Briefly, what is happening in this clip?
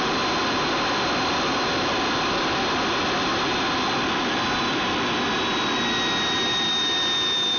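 Small jet turbine engine on a custom bike running loud: a dense rushing noise with a high, steady whine.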